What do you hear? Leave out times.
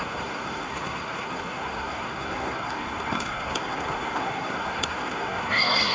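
Distant approach of a ChS4 electric locomotive with a passenger train: a faint steady hiss with scattered light clicks.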